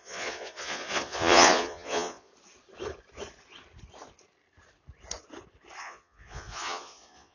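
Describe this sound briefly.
Crunching on packed snow and ice.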